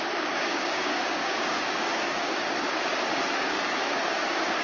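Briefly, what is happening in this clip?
Floodwater pouring over a low concrete dam and churning in whitewater below it: a steady rushing of water, the river swollen in flood.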